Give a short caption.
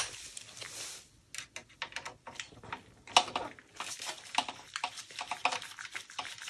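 Small clicks and taps of a precision screwdriver and fingers working the M.2 SSD and its screw inside a desktop PC case.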